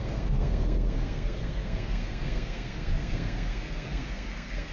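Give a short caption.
Steady rain falling as an even hiss.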